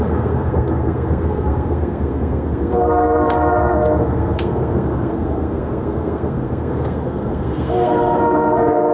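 Distant freight train's air horn sounding twice, a steady multi-note chord: a blast of about a second and a half some three seconds in, and a longer, louder one starting near the end, over a steady low rumble.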